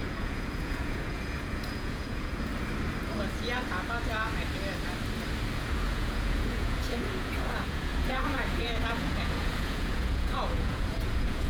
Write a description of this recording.
Walking in the Park, wind and Leaves, Dog, Binaural recordings, Sony PCM D100+ Soundman OKM II